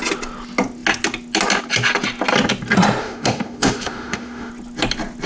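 Irregular clicks and clinks of hand tools and metal parts being handled in a car's engine bay, a few sharp taps a second with no steady rhythm, over a faint steady hum.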